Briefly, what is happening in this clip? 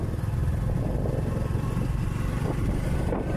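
Motorcycle riding along a rough road.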